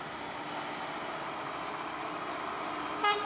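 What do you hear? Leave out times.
Scania P360 fire engine's diesel engine running as it pulls out.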